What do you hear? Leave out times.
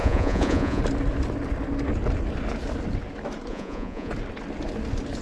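Mountain bike being ridden along a dirt trail: a constant low rumble of wind and tyres on the ground, with scattered rattles and clicks.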